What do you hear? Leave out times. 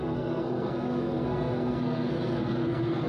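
A diesel train passing.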